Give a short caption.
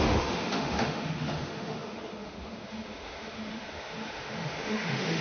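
Isuzu heavy container truck driving past close by.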